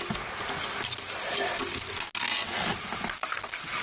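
Irregular small clicks and light rattles of fingers handling the wire connectors on a floor-mounted headlight dimmer switch.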